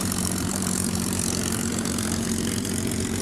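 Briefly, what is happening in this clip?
Propeller aircraft engines in three shots joined by sudden cuts. First, a P-51D Mustang's Packard Merlin V-12 runs steadily on the ground.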